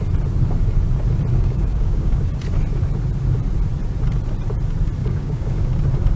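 Steady low rumble of a car driving slowly, heard from inside the cabin: engine and tyres rolling over a road of concrete slabs.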